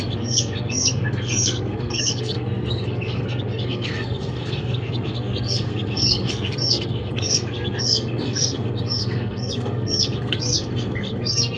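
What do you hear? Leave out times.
Young chicks peeping.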